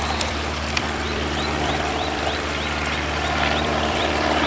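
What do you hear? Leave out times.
Shallow river water trickling over stones.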